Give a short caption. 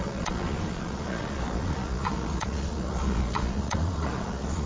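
Computer mouse button clicks.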